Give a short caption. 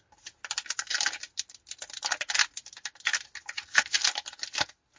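Foil wrapper of a Pokémon booster pack crinkling and being torn open by hand, in two long spells of crackly tearing.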